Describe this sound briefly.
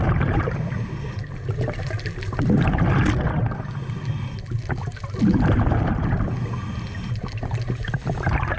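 Scuba diver breathing through a regulator underwater.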